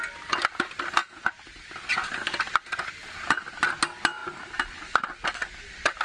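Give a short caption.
Repeated clattering and clicking of a folding metal camp table as its slats and legs are unfolded and locked out, metal knocking on metal.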